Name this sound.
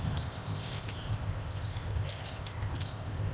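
bird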